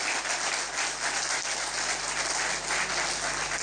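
Audience applauding: many hands clapping at once in a steady patter.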